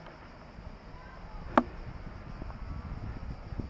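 Two sharp knocks, one at the very start and one a little under one and a half seconds in, over a low rumble that builds through the second half.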